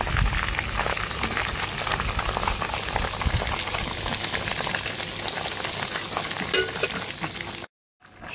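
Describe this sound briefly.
Chicken pieces frying in hot oil in a pan, a steady sizzle, with several sharp clicks of metal tongs against the pan as the pieces are turned.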